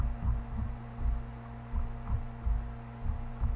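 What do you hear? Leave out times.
Computer mouse scroll wheel being turned in quick spurts, heard as irregular soft low thumps and faint ticks, over a steady electrical hum.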